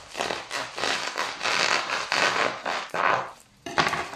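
A kitchen knife sawing through the bubble wrap on a parcel: a run of scratchy, rasping strokes. A short pause about three and a half seconds in is followed by a sharp crackle of the plastic wrap.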